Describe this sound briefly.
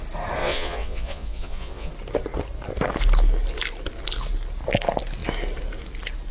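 Close-up biting and chewing of a large browned piece of meat held in the hands.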